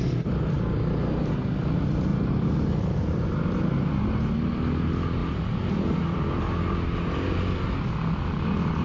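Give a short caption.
Motorcycle engine running under way, its revs rising and falling through the gears, with wind noise on the microphone.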